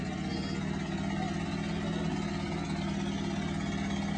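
A vehicle engine running steadily at an even pitch, with no revving.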